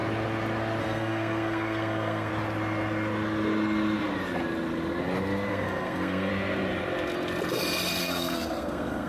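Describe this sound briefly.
An engine runs at a steady pitch.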